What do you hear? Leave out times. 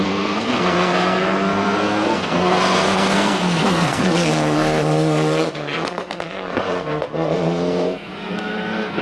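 Mitsubishi Lancer Evolution rally cars, turbocharged 2.0-litre four-cylinder engines, driven hard on a stage. Several cars come through one after another, each note climbing and dropping back again and again as they shift through the gears.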